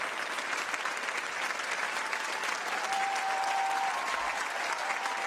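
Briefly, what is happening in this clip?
Theatre audience applauding steadily in a dense, even wash of clapping.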